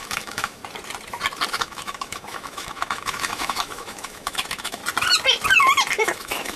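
Scissors snipping through thin cereal-box cardboard, a steady run of small clicks and crunches. About five seconds in comes a high, wavering whine that rises and falls, with a shorter one a second later; these are the loudest sounds.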